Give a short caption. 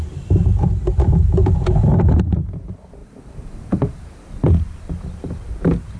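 Knocks and taps on a kayak hull over a low rumble of wind and water.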